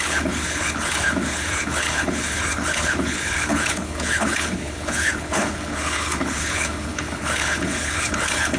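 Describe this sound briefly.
Epson XP-8500 inkjet photo printer running as it feeds paper and prints a print-head alignment pattern: a steady mechanical whir with many small clicks and ticks.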